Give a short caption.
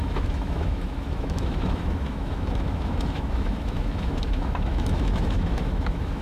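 Cab interior of a 1992 Toyota Land Cruiser 80 series driving on a wet dirt road.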